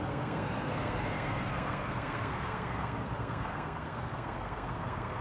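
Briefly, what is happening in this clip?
Off-road vehicle engines running on a muddy track: the Tatra 813 8x8 truck's air-cooled V12 diesel as it drives past.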